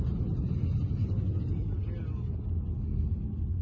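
Steady low rumble of road and wind noise from a moving car, heard from inside its cabin.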